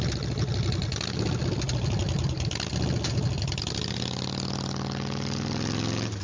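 Harley-Davidson V-twin motorcycle engine running loud and revving as the bike pulls away. Over the last few seconds its pitch glides and it eases off slightly, then cuts off at the end.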